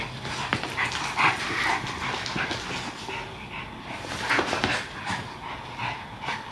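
Two Staffordshire bull terriers, a puppy and an adult, playing tug-of-war over a toy: irregular panting and breathy play noises, with scattered short knocks and scuffles.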